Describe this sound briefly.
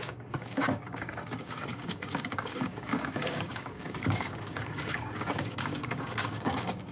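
Product packaging being opened and handled by hand: irregular rustling and scraping with occasional sharper knocks.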